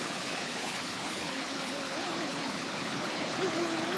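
Steady wash of sea surf. Across the middle a faint, drawn-out voice wavers up and down in pitch.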